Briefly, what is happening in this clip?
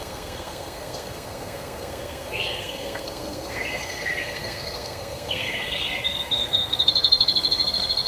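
Eastern meadowlark calling: scattered short slurred and buzzy notes.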